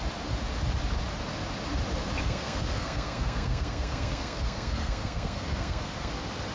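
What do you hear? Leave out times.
Sea surf washing over a rocky shore, a steady rush of water, with wind gusting on the microphone.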